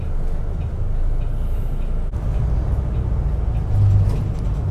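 City bus engine running, heard from inside the cabin at the front: a steady low hum that grows stronger about four seconds in as the bus gets moving.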